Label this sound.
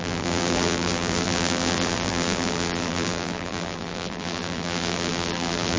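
RC airplane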